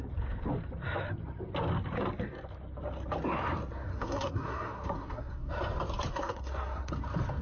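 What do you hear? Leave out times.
Repeated scraping, clicking and rattling as a popper lure with treble hooks is worked free from a tuna lying on a fibreglass boat deck, over steady low background noise.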